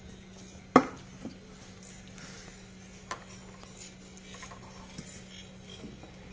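A steel plate is set down on a wooden table with one loud clank about half a second in, followed by the lighter clicks and scrapes of a fork against the steel plate a few times. A low steady hum runs underneath.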